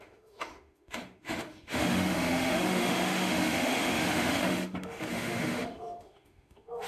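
Worx Switchdriver cordless drill turning a 3/8-inch twist bit through a hex-shank chuck adapter and boring into a block of wood. The motor runs with a steady whine under load for about three seconds, eases off and stops about six seconds in, and gives a short second burst near the end.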